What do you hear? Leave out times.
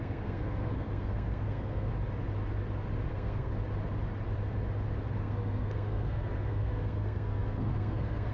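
A steady, low mechanical rumble with a faint hum, growing gradually louder.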